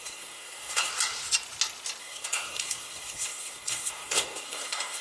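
Irregular sharp metallic clicks and ticks, about eight of them, the loudest just over a second in: small screws and the metal fan grille of a heat pump's outdoor unit being handled as the top is refitted.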